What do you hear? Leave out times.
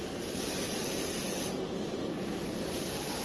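Steady din of a chainsaw assembly line, with a few stretches of high hiss over it.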